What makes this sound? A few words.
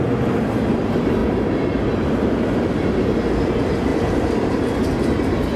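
freight train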